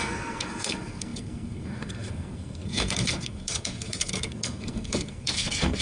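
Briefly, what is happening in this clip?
A steel pick scraping and clicking against the metal retaining clip of a transmission cooler line quick-connect fitting as it is pried at by feel: irregular sharp ticks and scrapes in several clusters.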